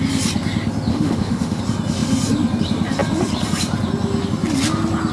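A steady low engine rumble with a few faint clicks.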